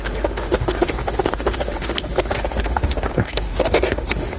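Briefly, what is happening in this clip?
Wet eating sounds from raw giant shrimp: lips sucking and smacking, chewing, and the shrimp shells being pulled apart, a dense run of clicks and slurps.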